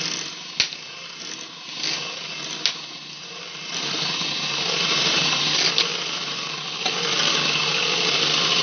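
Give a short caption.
Electric hand mixer running.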